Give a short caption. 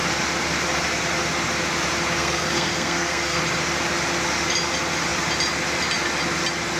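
Borewell drilling rig and its air compressor running.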